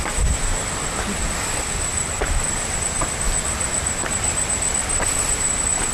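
Footsteps climbing concrete steps, sharp irregular clicks a second or two apart, over a steady high-pitched insect drone.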